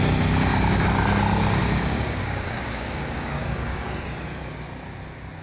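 Steady background rumble of street traffic with a low hum, fading out gradually.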